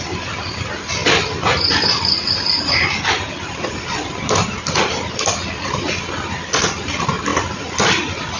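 Laptop keyboard keys clicking and tapping a handful of times at uneven intervals. A cricket chirps in a short, high, pulsed trill, once early and again starting near the end.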